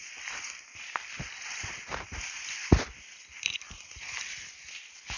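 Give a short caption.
Cattle grazing tall Mombaça grass.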